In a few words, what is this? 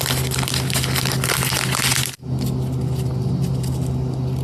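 plastic wrapper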